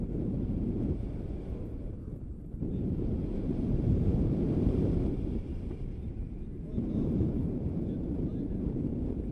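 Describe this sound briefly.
Wind buffeting the action camera's microphone in flight under a tandem paraglider: a loud low rumble that swells and eases in gusts.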